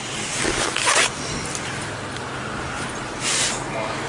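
Clothing and a hand brushing against a body-worn camera's microphone: a sharp click and a short scraping rustle about a second in, and a softer rustle near the end, over a faint outdoor background.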